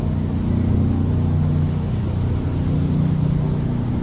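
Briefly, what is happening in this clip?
Aérospatiale AS365 Dauphin twin-turbine helicopter flying overhead at a distance: a steady low drone of rotor and engines.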